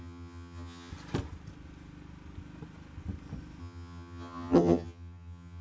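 Wooden boards being shifted and laid in place, with sharp knocks about one and three seconds in and a heavy wooden thump about four and a half seconds in as a plank comes down. A steady low engine hum runs underneath.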